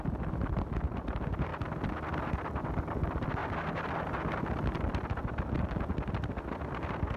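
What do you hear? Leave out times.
Wind buffeting the microphone on a moving motorboat, over the steady running of the boat's engine.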